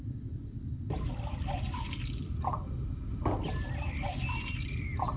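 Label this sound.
pouring liquid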